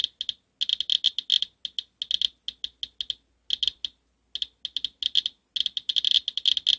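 RadAlert Inspector Geiger counter clicking fast and irregularly, in uneven clusters with short gaps. It is counting radiation from a dirty space-heater air filter at about 545 to 580 counts per minute, a reading far above normal background.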